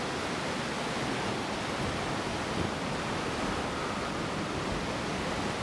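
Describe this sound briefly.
Creek water rushing steadily over a shallow rocky riffle.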